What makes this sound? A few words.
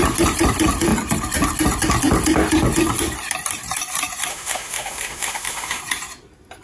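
whisk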